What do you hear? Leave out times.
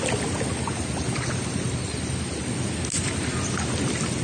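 Water sloshing around a person wading waist-deep and hauling a fishing net in by hand.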